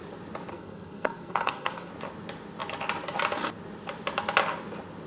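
Light clicks and clattering of packaged items being handled and set down, in several short clusters.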